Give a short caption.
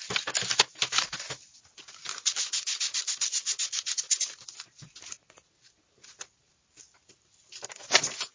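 Steel wrenches handled in thin aluminium foil trays: crinkling foil, knocks of metal on foil, and two stretches of fast, even rubbing as the wet wrenches are worked in the tray.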